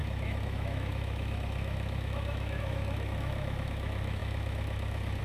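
JCB 3DX backhoe loader's diesel engine running steadily, a low even drone with no change in pitch or loudness.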